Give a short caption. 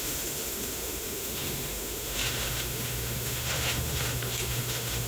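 Semolina dough squares sizzling faintly in a hot ridged grill pan.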